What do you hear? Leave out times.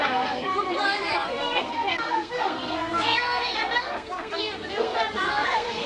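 Many people talking at once, children's voices among the adults, in a steady crowded-room chatter with no single voice standing out.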